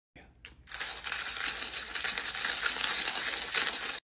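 Manual hand-crank coffee grinder turned briskly, giving a continuous crunching rattle that starts about a second in.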